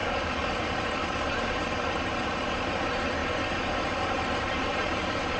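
A heavy vehicle engine idling steadily, an even low rumble.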